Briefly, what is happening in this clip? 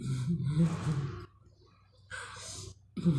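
Close-up eating mouth sounds: quiet chewing.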